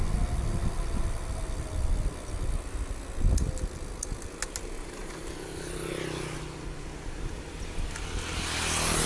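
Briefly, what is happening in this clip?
Wind buffeting the microphone of a handlebar-mounted action camera, with tyre and road rumble, as a mountain bike is ridden along a paved road.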